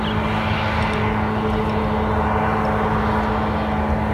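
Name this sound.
boat motor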